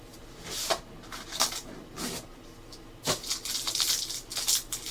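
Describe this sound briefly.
Hands opening a pack of trading cards: a foil wrapper crinkling and tearing in irregular rustles.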